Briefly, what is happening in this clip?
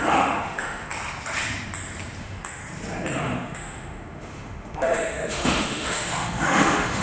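Table tennis ball clicking back and forth off paddles and the table in a running rally, in a large hall.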